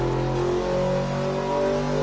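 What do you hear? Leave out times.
Ford Cleveland V8 of about 393 cubic inches on LPG liquid injection, running loud and steady on an engine dynamometer, its pitch wavering slightly.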